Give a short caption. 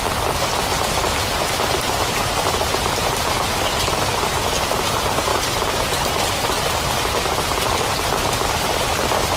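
Steady rain falling, a dense even hiss of many small drop ticks that does not change.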